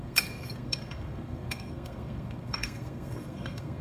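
Metal spoon clinking against glass bowls while scooping berries: about half a dozen short, ringing clinks spread irregularly, the loudest about half a second in.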